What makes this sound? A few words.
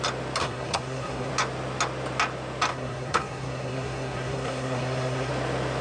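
chipping hammer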